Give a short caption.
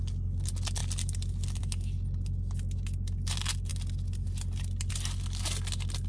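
Pokémon booster packs and trading cards being handled.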